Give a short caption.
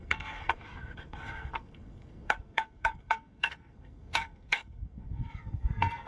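Metal spoon stirring liquid in a metal canteen cup, scraping quickly and repeatedly against the sides and bottom so the cup rings. Later it gives way to a run of sharp single clinks of metal on metal.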